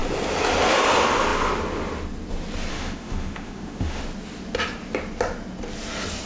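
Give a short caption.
Hands handling objects on a tabletop.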